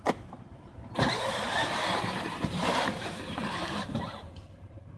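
Battery-powered ride-on toy Jeep driving forward over grass, its electric drive motors and gearbox running with a steady whir. It starts about a second in and eases off after about four seconds, after a brief click just before it starts.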